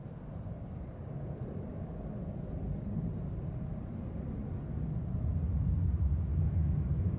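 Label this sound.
jet airliner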